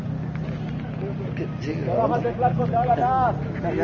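Steady low hum of an idling vehicle engine. From about halfway through, several people talk over it.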